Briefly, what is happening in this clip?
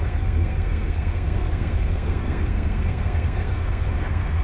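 Steady low rumble of a car moving slowly, heard from inside the car.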